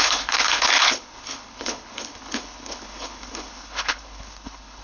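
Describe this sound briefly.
Hand marking-out on a wooden block.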